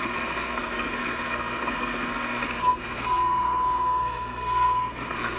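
RCA A25 tube radio's speaker hissing as it is tuned, then a signal generator's steady test tone comes in clean about three seconds in, fades briefly a little after five seconds and returns. The 1500 test signal is tuning in near 1400 on the dial, so the dial pointer reads well off.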